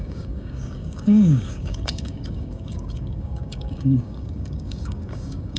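A person eating and chewing, with many small sharp crunching clicks. A short falling hum of the voice comes a little before one and a half seconds in, and a brief second one just after the middle.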